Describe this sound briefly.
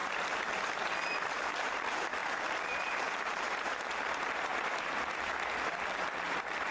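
Spectators in a football stadium stand clapping steadily and without letup: a minute's applause in tribute.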